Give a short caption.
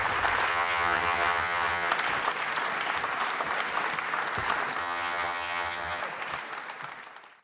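Audience applauding after a live jazz set.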